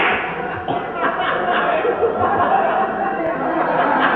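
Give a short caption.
Live audience laughing at a joke.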